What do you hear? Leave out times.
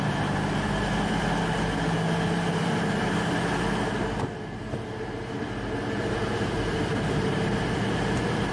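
Underfloor Cummins diesel engines of a Class 222 Meridian multiple unit idling with a steady hum.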